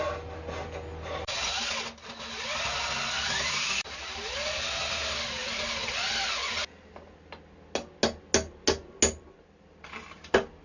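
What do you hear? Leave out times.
Pliers and rusty metal parts of an antique Salter spring balance being handled on a workbench as the scale is taken apart.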